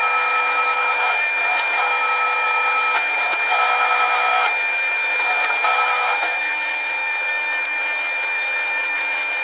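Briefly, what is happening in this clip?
Bench drill press running steadily with a constant high motor whine while a small drill bit bores the thread holes through wooden buttons. Short clicks and knocks come as the wooden discs are set down and moved on the steel jig.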